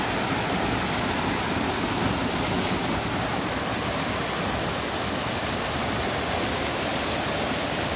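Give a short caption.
Mountain stream spilling over rocks in small waterfalls into pools: a steady, unbroken rush of water.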